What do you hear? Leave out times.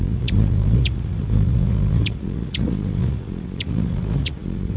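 Hummingbird wings humming as the birds hover at a feeder close to the microphone.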